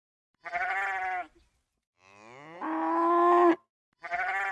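Cow mooing once, a single call about a second and a half long that rises in pitch, then holds steady and grows louder before cutting off.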